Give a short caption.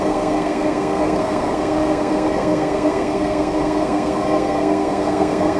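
Steady machine hum made of several fixed tones, unchanging in level and pitch.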